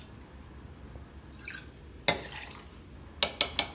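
Liqueur poured faintly into a stainless steel jigger, then a single sharp metal clink a little after two seconds and a quick run of about six metal taps near the end, as the jigger knocks against the rim of a stainless cocktail shaker tin while it is emptied.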